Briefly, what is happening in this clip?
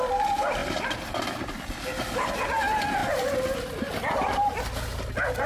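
Dogs barking and yelping on and off, the calls irregular and bending in pitch.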